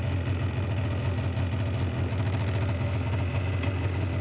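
Polaris snowmobile engine idling steadily while it warms up, running without the choke.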